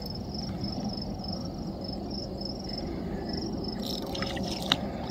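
Crickets chirping faintly in a steady, evenly pulsing high trill, with a single small click about four and a half seconds in.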